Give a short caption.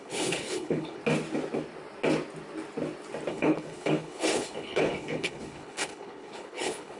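Two people eating rice and curry by hand from steel plates: fingers scraping and tapping on the metal, with chewing and mouth sounds, in irregular clicks and knocks.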